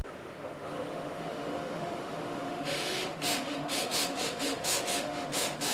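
Roland print-and-cut machine running a perforated cut: a faint steady motor hum, then from about three seconds in a quick run of short hissing strokes, about three a second, as the cutting carriage moves and the blade cuts through the material.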